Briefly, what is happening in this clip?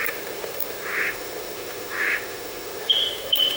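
Water rail calling in four bouts. Each bout is a few sharp high notes running into a squeal that falls in pitch.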